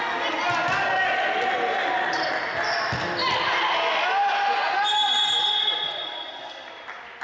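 Voices shouting and calling during a basketball game, echoing in a gymnasium, with a few thuds of a ball bouncing on the wooden court. A brief high steady squeal about five seconds in, and the shouting dies down near the end.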